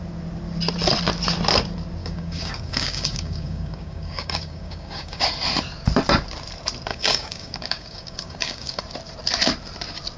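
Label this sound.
card pack wrapper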